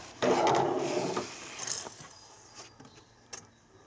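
Cabin air filter being slid out of its housing behind the glove box: a rubbing, sliding noise starting about half a second in and lasting about a second before fading, followed by two light clicks.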